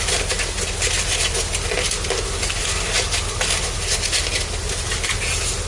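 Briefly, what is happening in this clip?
Paper and cellophane packets rustling as they are handled and lifted out of a tissue-lined cardboard box, with many small, irregular clicks and scrapes.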